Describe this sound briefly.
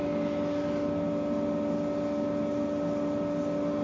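Tormach 1100MX CNC mill running with a steady two-note mechanical hum.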